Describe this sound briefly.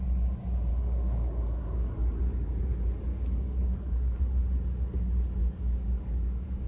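Low, steady rumble of a car driving along a rough road, engine and road noise heard from inside the vehicle.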